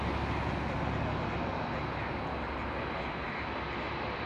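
Boeing 787-8 Dreamliner's twin turbofan engines running steadily as the airliner taxis, a loud continuous rumble and rush of jet noise.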